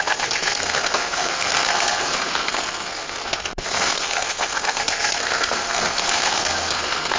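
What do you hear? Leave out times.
Rock pigeons.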